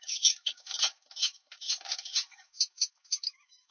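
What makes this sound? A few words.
knife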